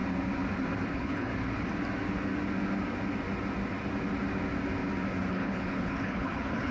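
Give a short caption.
Interior running noise of a BN PCC tram under way on rails: a steady rumble with a steady low hum.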